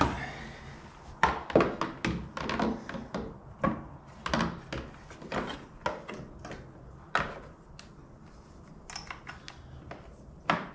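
Motorcycle side cover being handled and pressed back into place on the frame: a scraping rub at first, then an irregular run of plastic clicks and knocks, loudest about one and a half seconds in and twice near the end.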